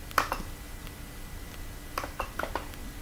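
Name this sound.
computer mouse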